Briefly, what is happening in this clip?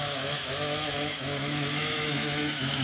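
Craftsman 20V cordless pole saw running and cutting branches.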